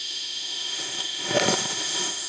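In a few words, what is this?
golf club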